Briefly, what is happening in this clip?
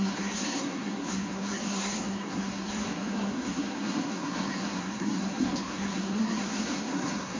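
CSX freight train rolling past at a grade crossing, its cars rumbling and clattering over the rails.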